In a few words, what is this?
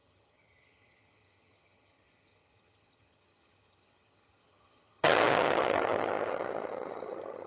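gunshot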